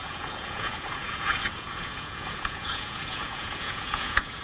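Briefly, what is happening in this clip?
Audio of a video playing on a smartphone, thin as through the phone's small speaker.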